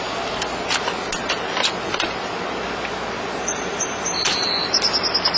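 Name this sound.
airsoft rifle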